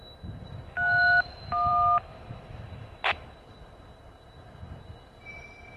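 DTMF touch-tone digits sent over a railroad radio, heard through a scanner: two half-second dual-tone beeps, then a sharp squelch click. Near the end a short high beep is followed by a long steady lower tone.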